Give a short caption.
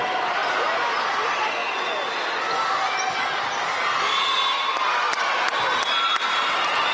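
Loud din of a busy volleyball gym: many girls' and spectators' voices calling and shouting over one another, with a few sharp thumps of balls being hit or bouncing on the court.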